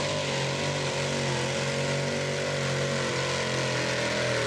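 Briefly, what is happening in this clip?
Engine of a Chevy-bodied modified four-wheel-drive pulling truck running at full throttle during a sled pull.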